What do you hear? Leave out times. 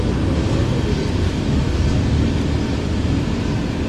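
Cabin noise of a 2020 Gillig BRT 40-foot transit bus under way: steady engine and road rumble.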